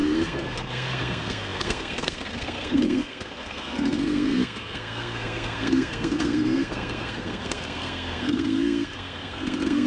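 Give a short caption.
GasGas EX250 two-stroke dirt bike engine revving in repeated bursts.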